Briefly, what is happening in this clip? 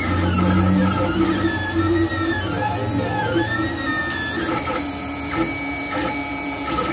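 Lulzbot TAZ 3 3D printer printing, its stepper motors whining as the print head moves.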